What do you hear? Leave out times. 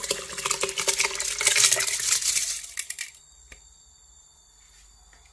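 Washed basmati rice tipped from a basket into a multicooker pot of broth.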